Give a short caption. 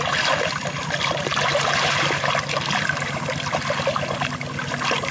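Muddy water splashing and sloshing as hands and knees churn through a shallow, flooded field pool, groping for fish by hand.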